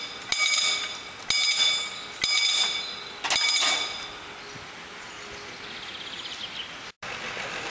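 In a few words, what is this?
crossing bell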